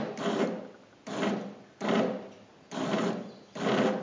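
Razor Ground Force go-kart's electric motor grinding and rasping as it struggles to turn the stiff rear drive in short spurts, about one a second, each starting sharply and dying away. The stiffness is put down to crusty, corroded bearings from being stored outside.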